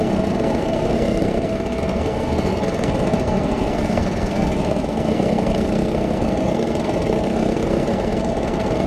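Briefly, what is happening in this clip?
Dirt bike engine running steadily at road speed, heard from the bike as it is ridden, its pitch rising and falling slightly with the throttle.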